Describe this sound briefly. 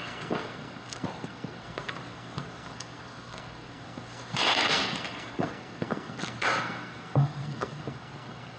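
Baseball bat hitting soft-tossed balls.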